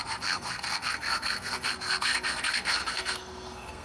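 A flat precision-ground tool room stone rubbed back and forth on the metal mating surface of an electric motor frame, making a quick, even run of scraping strokes. It is honing down raised burrs so the end bells seat flush. The strokes stop about three and a half seconds in.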